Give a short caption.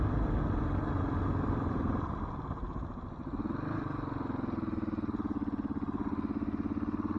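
1993 Suzuki DR650's single-cylinder four-stroke engine running as the motorcycle rides along.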